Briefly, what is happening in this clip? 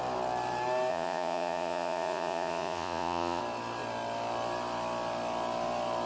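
ECHO petrol leaf blower with a gutter-cleaning extension tube, its two-stroke engine running at high throttle with a fan whine on top while it blows debris out of the roof gutter.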